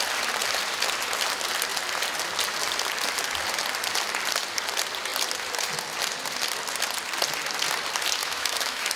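Concert audience applauding, a dense steady clapping of many hands that neither builds nor fades.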